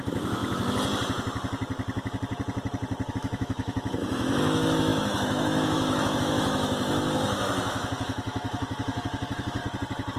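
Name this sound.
ATV engine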